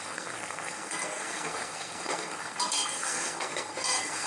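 A utensil clinking and scraping against a kadai as a simmering mustard-prawn gravy is stirred. Several sharp knocks come from about a second in and grow more frequent in the second half, over the bubbling of the gravy.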